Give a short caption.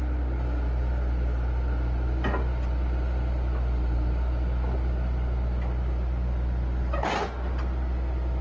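Skid steer loader's engine running steadily under load as it pushes and rolls a large log onto a sawmill track, with a few sharp knocks along the way.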